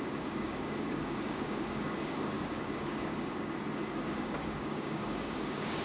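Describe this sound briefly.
Steady loud rumble and hiss of a fire hose stream dousing a burning car and sending up steam, over the steady drone of a running engine.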